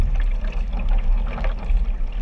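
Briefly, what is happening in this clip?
Water rushing and splashing against the hull of a moving sprint kayak, with the irregular slap of paddle strokes over a steady low rumble.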